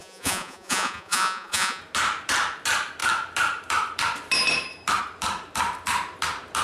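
Hand hammer striking a red-hot thin-walled steel tube on an anvil in steady blows a bit over two a second, flattening it. One blow about four and a half seconds in rings out briefly.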